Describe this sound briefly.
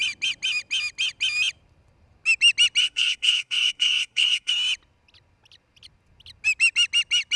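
Osprey calling close by.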